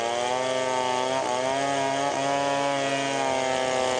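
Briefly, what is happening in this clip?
Large chainsaw running under load, ripping lengthwise through a big bengkirai hardwood log, its engine pitch wavering up and down as the chain bites.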